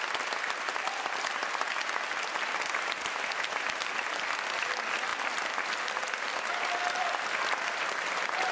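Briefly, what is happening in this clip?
Audience applauding: dense, steady clapping from a large crowd, holding at the same level throughout.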